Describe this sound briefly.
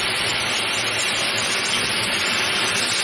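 Steady hissing sizzle of red-hot metal balls melting down into a block of ice, the meltwater touching the hot metal flashing to steam.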